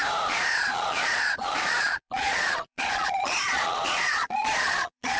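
White-breasted waterhens calling in a loud, harsh, repeated chorus of falling notes, about two a second, from a bird-lure recording. The sound cuts out abruptly for a moment several times.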